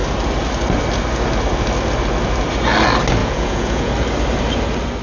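Steady sizzling hiss of a blackened speckled trout fillet in a hot cast iron skillet, with two sharp clicks of the spatula against the pan, about half a second in and again past the middle.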